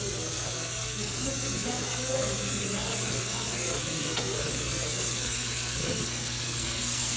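Steady hiss and low hum of a car repair shop, with a few light clicks as hands work at the lower bolts of a front strut.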